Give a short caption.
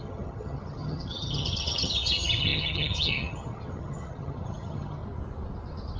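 Birds calling.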